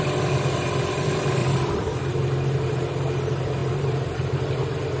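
Small Mercury outboard motor running steadily with the boat under way: a constant engine hum over an even rushing noise.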